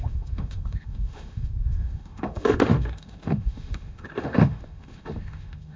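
Irregular knocks, thumps and rustles of handling aboard a small fishing boat, with the sound cutting out briefly near the end.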